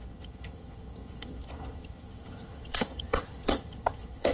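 One person clapping slowly, starting about three seconds in: five sharp claps, about two and a half a second, the fourth fainter.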